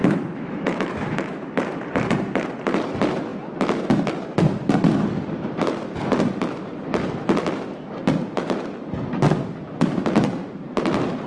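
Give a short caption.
Fireworks display.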